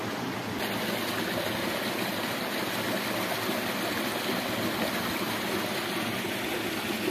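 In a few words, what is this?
stream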